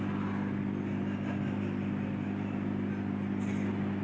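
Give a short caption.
Kenstar microwave oven running in microwave mode: a steady electrical hum from its transformer and cooling fan.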